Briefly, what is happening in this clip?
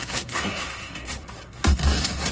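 Serrated knife sawing through a crusty toasted ciabatta roll on a wooden chopping board.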